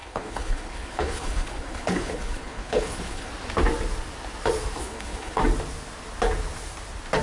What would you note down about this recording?
At Karavan's "Pasajes", dedicated to Walter Benjamin. Zoom H-1